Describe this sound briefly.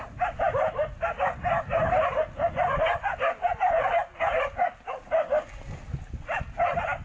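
Several hunting dogs barking and yelping nonstop and overlapping: a pack baying a wild boar it has brought to a stand.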